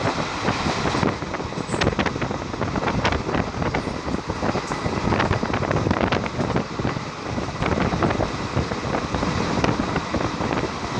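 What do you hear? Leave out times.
Passenger train running at speed, heard at the side of a coach: a steady rumble of wheels on the rails with scattered clicks and rattles, mixed with wind on the microphone.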